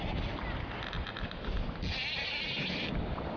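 Large saltwater spinning reel on a rod fighting a hooked sailfish: brief clicking, then a loud buzz lasting about a second just past halfway, with steady wind and surf noise throughout.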